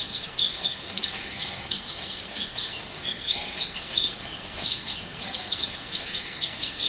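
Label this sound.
birds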